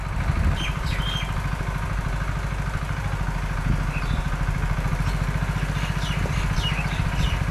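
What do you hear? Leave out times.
An engine running steadily as a constant low hum, with small birds chirping now and then.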